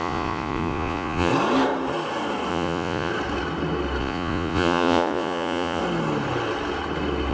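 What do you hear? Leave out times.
Mercedes-AMG GT63 4-door's twin-turbo V8.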